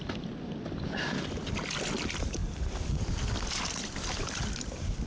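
Wind buffeting the microphone as a low rumble, with scattered short knocks and rustles of handling.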